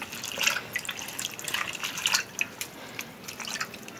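Hands swishing and rubbing spinach leaves in a bowl of plain water during a rinse, making small irregular splashes and drips.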